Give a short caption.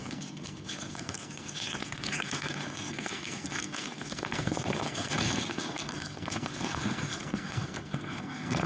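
Thin plastic carrier bag crinkling and rustling as hands open it and handle the items inside.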